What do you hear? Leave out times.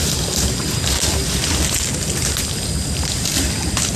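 Bali bull browsing leaves from a bush: irregular crackles and snaps of foliage being pulled and chewed, over a faint steady high-pitched tone.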